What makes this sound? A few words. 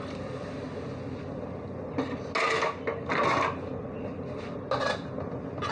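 spatula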